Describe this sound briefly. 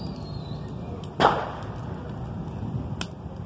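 Wood fire crackling in a fire pit.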